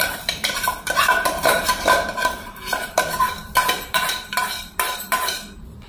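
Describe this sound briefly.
A spoon repeatedly scraping and knocking against a metal bowl as rice is pushed out of it into a pressure cooker, the bowl ringing with each stroke.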